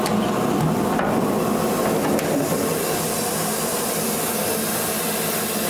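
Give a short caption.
Steady hum and hiss of a running fiber laser cutting machine and its shop equipment.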